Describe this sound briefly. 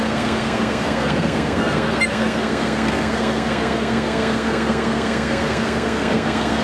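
Sentinel 0-6-0 diesel shunter's engine running steadily under power, a constant drone over the rumble of the train rolling along the track.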